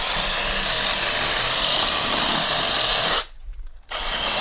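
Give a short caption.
Reciprocating saw running as its blade cuts through the underside of a dense bonsai root ball packed with akadama soil.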